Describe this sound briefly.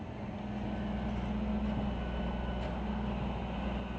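Refuse truck's diesel engine running steadily, a deep continuous hum with a faint steady high whine above it.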